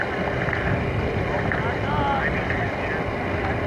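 Steady wind rumble on the microphone, with a faint distant voice calling about two seconds in and a couple of faint clicks.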